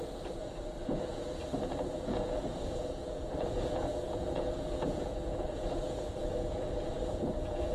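Steam-hauled train rolling slowly through a station yard, its wheels knocking over rail joints and points at uneven intervals over a steady running hum.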